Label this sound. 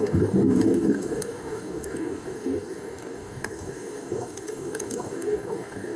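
scuba bubbles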